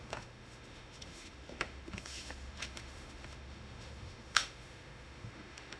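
Small plastic building-block pieces clicking and tapping on a wooden table as they are handled: a handful of separate clicks, one sharper and louder about four seconds in, with a brief rustle about one and a half seconds in.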